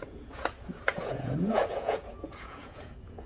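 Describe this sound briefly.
Thin flexible plastic chopping mat rubbing and rustling as it is slid through the wire rings of a metal napkin holder, with scattered small clicks and taps.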